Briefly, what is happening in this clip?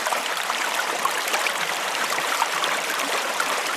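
Water from a small cascade splashing over rocks into a stream pool: a steady, even rush without any deep rumble.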